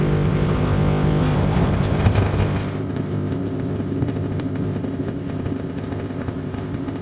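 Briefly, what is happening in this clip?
Kitfox III light aircraft's engine and propeller running steadily in flight.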